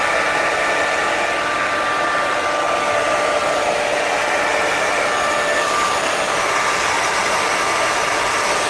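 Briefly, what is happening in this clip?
Handheld hair dryer with a diffuser attachment running steadily: an even rush of air with a thin steady motor whine, used to dry curly hair.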